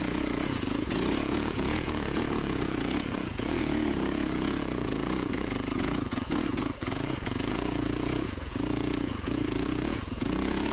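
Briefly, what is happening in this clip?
Yamaha dirt bike engine running under throttle on a woods trail, its pitch rising and falling as the rider works the throttle, with clatter from the bike over rough ground.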